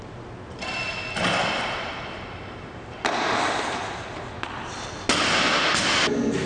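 A barbell loaded with bumper plates being snatched and dropped: the plates clank as the bar is pulled from the floor, a sharp thud comes about three seconds in as it is caught overhead, and the loudest bang comes about five seconds in as the bar is dropped onto the gym floor, followed by a smaller bounce.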